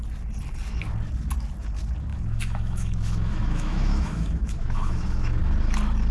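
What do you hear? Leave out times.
Close-miked chewing of a mouthful of rice, with sharp wet mouth clicks, and fingers scraping and gathering rice on the sheet covering the table.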